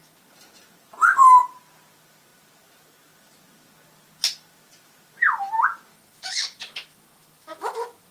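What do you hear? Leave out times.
African grey parrot babbling to itself in short, separate calls.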